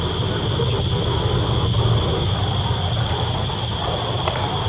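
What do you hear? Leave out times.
Insects, likely crickets, chirring in a steady high-pitched tone over a low, wavering background hum.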